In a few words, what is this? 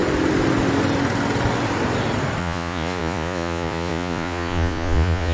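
vehicle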